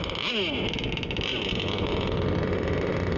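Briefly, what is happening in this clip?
Small gasoline engine of a gas-powered RC hydroplane idling steadily.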